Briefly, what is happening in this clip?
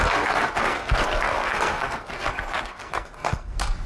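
Audience applauding.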